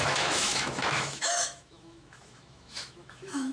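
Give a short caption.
Wordless human vocal sounds.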